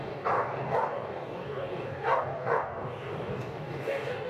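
Long-haired German Shepherd barking: short sharp barks, mostly in pairs about half a second apart. The barking is aimed at a helper who is attacking its handler in a protection exercise. A hall crowd murmurs underneath.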